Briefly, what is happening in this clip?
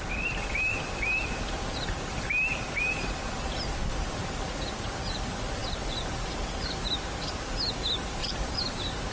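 Birds calling.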